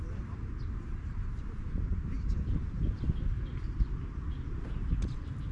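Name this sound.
outdoor ambience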